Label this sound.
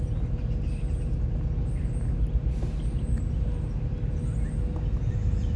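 outdoor ambience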